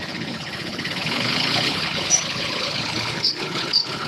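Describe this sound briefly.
Indistinct voices over a steady background rumble.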